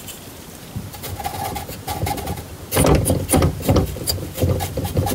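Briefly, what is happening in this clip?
Brush scrubbing weathering powder onto a model boxcar's ribbed roof.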